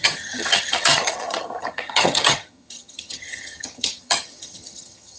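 Scored cardstock being handled and folded by hand on a cutting mat: paper rustling, with a few light taps and clicks.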